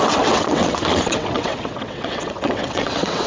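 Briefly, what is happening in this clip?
Mountain bike tyres rolling and sliding over a loose, dusty dirt trail, with clicks and rattles from the bike over bumps and roots.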